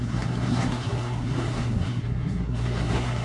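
Steady low hum and hiss of store room noise, with the rustle of a plastic bag of potting soil being lifted off a low shelf near the end.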